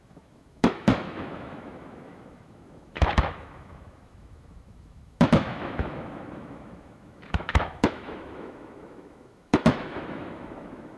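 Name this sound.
fireworks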